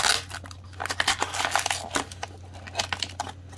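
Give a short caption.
Paper wrapping and clear tape on a small parcel being torn open by hand. A few scattered crinkles and crackles come first.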